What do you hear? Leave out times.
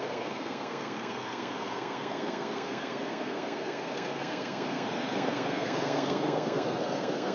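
Motor traffic running steadily in the background.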